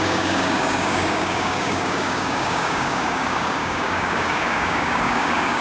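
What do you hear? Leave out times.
Street traffic: a bus drives past close by, its engine humming under a steady rush of tyre and engine noise from the passing cars.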